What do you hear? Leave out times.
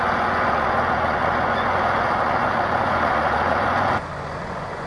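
A Class 158 diesel multiple unit running into the platform: wheels on the rails and its underfloor diesel engines grow louder as it draws near and passes close by, with a few sharp clicks from the wheels.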